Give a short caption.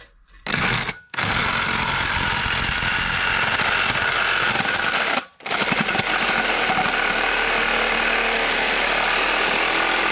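Makita cordless reciprocating saw cutting through steel tubing, running in long loud stretches broken by short pauses. During the later cut the motor's pitch climbs briefly.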